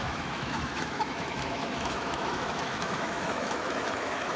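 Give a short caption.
Model train running along its track: a steady rolling and motor noise, with a few sharp clicks scattered through it.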